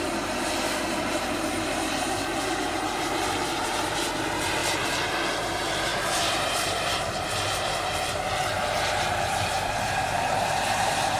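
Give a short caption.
Turbine engine and coaxial rotors of a large scale RC model Kamov Ka-32 helicopter in flight.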